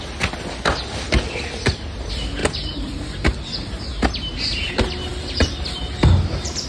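Footsteps on concrete, a steady walking pace of sharp steps about every half second to under a second. Faint bird chirps sound now and then.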